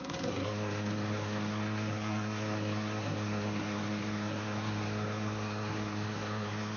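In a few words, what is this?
lawn mower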